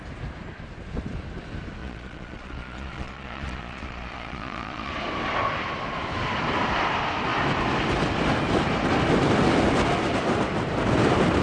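Boeing 777 freighter's twin GE90 jet engines running as it rolls along the runway, growing louder as it comes past, with a whine that slowly falls in pitch.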